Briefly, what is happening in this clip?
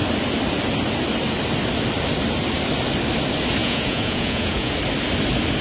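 Waterfall and whitewater cascades in a rock gorge, a steady loud rush of falling water.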